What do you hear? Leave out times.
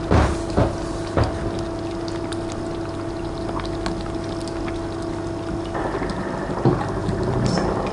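Two-month-old British Shorthair kitten lapping milk from a saucer: faint, quick wet laps over a steady hum.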